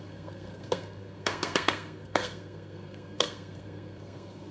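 Metal spoon clinking and scraping against a metal pot while stirring a thick creamy sauce: a string of sharp clinks, several close together about one and a half seconds in, over a steady low hum.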